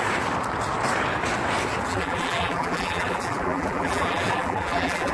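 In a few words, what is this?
footsteps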